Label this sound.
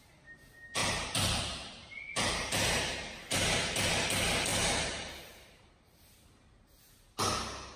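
hammer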